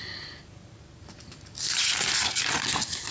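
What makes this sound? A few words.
paper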